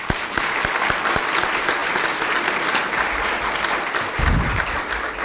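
Audience applauding, many hands clapping together, stopping at the end.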